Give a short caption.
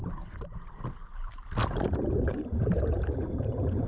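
Underwater sound of a scuba diver breathing through a regulator.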